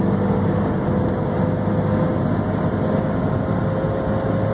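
Steady road noise inside a moving car: engine drone and tyre rumble at cruising speed, with an even hum held throughout.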